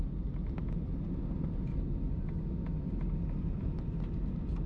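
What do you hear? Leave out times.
Steady low rumble inside the cabin of an Airbus A320-family jet taxiing on its engines, with a faint steady tone and a few small clicks.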